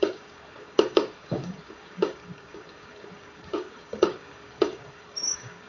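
A marker writing on a handheld answer board: about eight short scratchy strokes, irregularly spaced, over a faint steady hum.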